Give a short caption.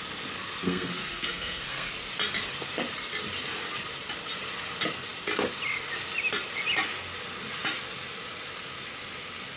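Sliced onions frying in hot oil in an aluminium pressure cooker.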